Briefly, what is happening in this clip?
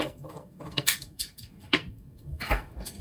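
Irregular light clicks and taps of small plastic and metal parts being handled: the nozzle and heating-element assembly of a dismantled hot glue gun being turned over in the hands.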